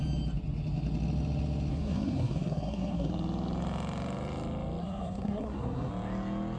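G-body Chevrolet Monte Carlo's V8 engine running at a steady low note, then from about one and a half seconds in rising steadily in pitch as the car accelerates away down the drag strip.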